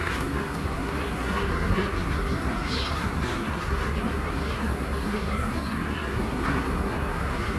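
Steady outdoor background noise, a low rumble and hiss with no clear rhythm, with a few faint, short high chirps.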